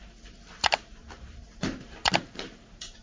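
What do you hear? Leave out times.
Kitchenware knocking and clinking in a scattered series of short strikes.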